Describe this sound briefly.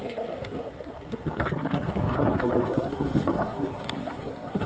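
Underwater scuba breathing.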